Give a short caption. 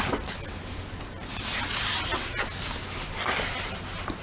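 Pages of a picture book being turned: paper rustling.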